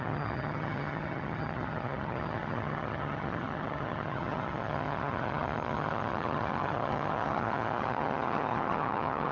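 City street traffic: a steady hum of passing cars and buses at an intersection, growing louder over the last few seconds as a vehicle goes by close.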